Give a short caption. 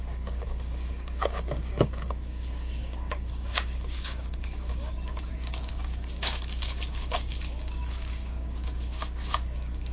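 Panini Black Gold foil card packs crinkling and the cardboard box rustling as the packs are pulled out of their tray by hand, with scattered light clicks and scrapes over a steady low hum.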